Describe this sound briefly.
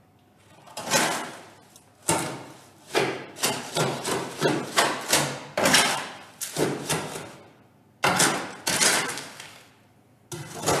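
Hand trowel scraping and turning damp granular road-base aggregate in a metal tray.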